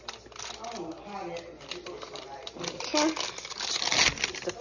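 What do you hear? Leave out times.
Kitchen handling noises: crinkling and scattered clicks.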